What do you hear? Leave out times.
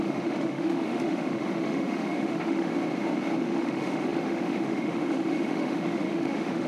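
Steady cabin noise inside a Boeing 767-300 airliner during its descent: the even drone of the engines and rushing airflow, with a thin high steady whine above it.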